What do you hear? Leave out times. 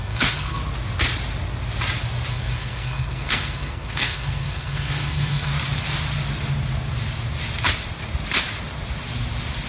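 Machete chopping through tall grass and weeds.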